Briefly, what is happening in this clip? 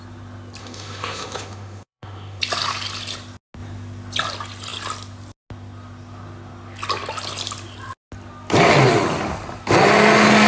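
A few short splashing, pouring sounds as water goes into a plastic bowl of flour.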